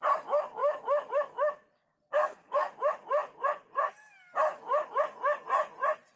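Dog barking at a leopard: runs of rapid, high barks, about five a second, broken by short pauses, with a brief wavering whine in one of the pauses.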